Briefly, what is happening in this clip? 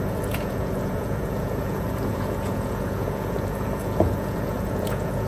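Thickened chicken noodle soup being dished out: liquid pouring and splashing into a bowl, with a few sharp clinks of the serving utensil spread through it.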